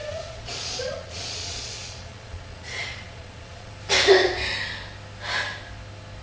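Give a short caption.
A woman's gasping, sobbing breaths with no words, in short breathy bursts.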